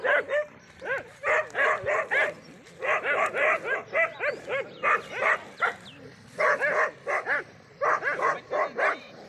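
A pack of dogs barking and yipping in play, in rapid runs of short barks several a second, coming in bouts of about a second with brief pauses between.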